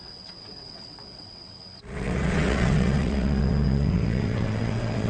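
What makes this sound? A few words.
vehicle engine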